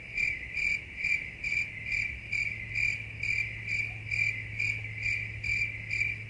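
A cricket chirping steadily, a high pulsing trill at about two chirps a second, over a low steady hum.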